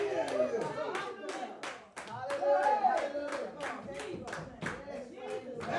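Congregation clapping in a steady, quick rhythm, about four to five claps a second, with raised voices over the clapping.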